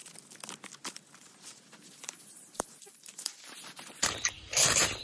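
Dry sticks being laid on a stone fire ring, with light clicks and crackles of wood and dry pine needles. About four seconds in, louder rasping scrapes begin as a knife is struck down a ferro rod to throw sparks onto birch-bark tinder.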